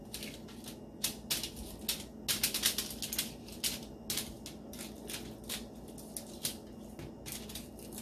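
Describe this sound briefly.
Baked saltine crackers being flipped by hand on a foil-lined baking sheet: irregular crisp clicks and crinkles of crackers tapping each other and the aluminium foil, over a faint steady hum.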